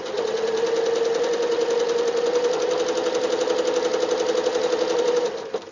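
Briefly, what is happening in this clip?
Janome Horizon 7700 sewing machine stitching at speed during free-motion quilting.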